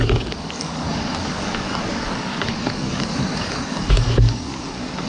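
A tree climber handling rope and gear aloft: scattered small clicks and rustles, with two dull thumps, one just after the start and a louder one about four seconds in.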